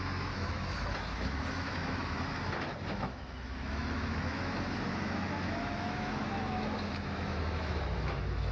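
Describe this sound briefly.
Caterpillar wheel loader's diesel engine running under load, its pitch rising and falling again and again as the machine is revved and manoeuvred.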